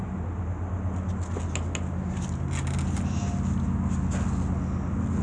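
Steady low machine hum, with a few light clicks and taps over it.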